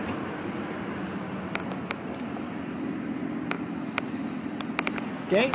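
2003 Dodge Durango engine idling with a steady low hum, with a few light sharp clicks from the door being handled.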